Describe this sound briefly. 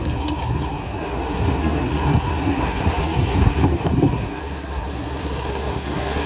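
Caterpillar 320B hydraulic excavator working: its diesel engine running under load with a steady hydraulic whine.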